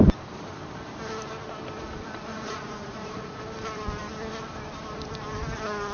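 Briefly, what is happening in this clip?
A flying insect buzzing close by.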